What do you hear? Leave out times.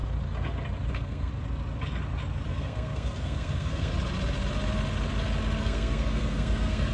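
Small bulldozer's diesel engine running steadily under load as it pushes soil.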